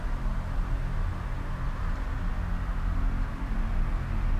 Utena, Lithuania, in empty tube
small omni mics in an empty tube..resonances of the near traffic.